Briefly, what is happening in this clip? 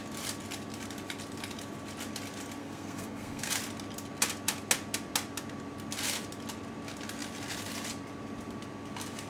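Rustling paper and light tapping as cake flour is tipped from a paper sheet into a metal mesh sieve.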